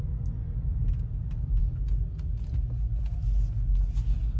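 Inside a hybrid car rolling slowly: a steady low road and tyre rumble, with scattered small ticks and clicks and a couple of brief hisses.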